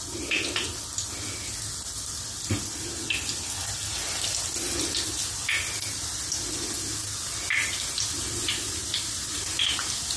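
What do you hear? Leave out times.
Breaded porcini pieces frying in hot oil in a pan.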